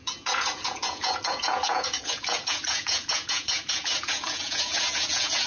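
Metal wire balloon whisk beating two raw eggs in a glass bowl, its wires clicking against the glass about five times a second, running into a quicker, more continuous clatter near the end.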